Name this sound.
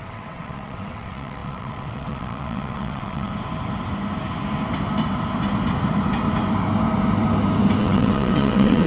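train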